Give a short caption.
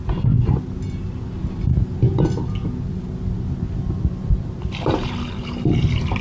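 A few light knocks.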